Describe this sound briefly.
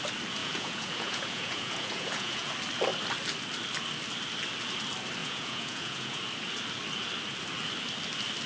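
Steady rain falling on floodwater and wet ground, with frogs calling throughout.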